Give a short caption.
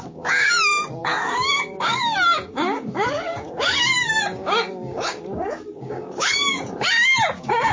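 Three-week-old Malamute puppies whining and squealing in a string of high cries that rise and fall, often several at once.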